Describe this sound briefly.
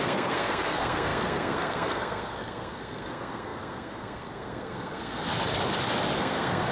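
Ocean surf washing in, each wave swelling and fading away, about six surges over the stretch, the last the loudest.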